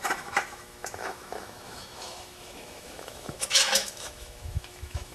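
Small metal parts being handled and fitted by hand on a motorcycle's rear fender: faint clicks and clinks, a brief scrape about four seconds in, then a few soft low knocks near the end.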